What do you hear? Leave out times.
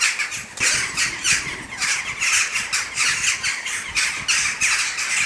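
A large flock of small crows calling all together in a dense, continuous chorus of overlapping calls.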